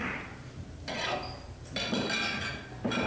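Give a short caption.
Pool hall background.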